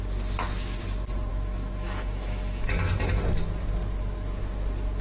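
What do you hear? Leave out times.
Scattered small clicks and light knocks from a small lamp being handled and changed.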